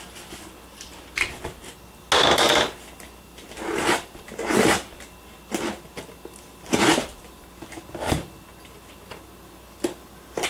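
A cardboard shipping box being opened by hand: a string of irregular scrapes, rustles and tears of cardboard and packing tape, the loudest about two and a half seconds in.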